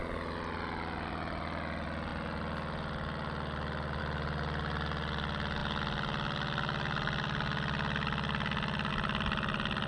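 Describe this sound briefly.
Single-engine light propeller plane flying past low after takeoff and climbing away, its engine running steadily.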